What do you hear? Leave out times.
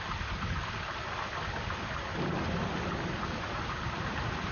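Steady rainfall, an even hiss of drops with fine crackle, under low rumbles of thunder that swell and fade several times.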